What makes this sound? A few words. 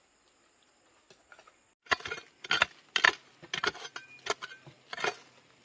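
knocks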